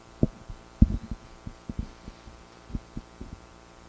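A faint, irregular series of dull low thumps over near-silent background, the loudest about a second in.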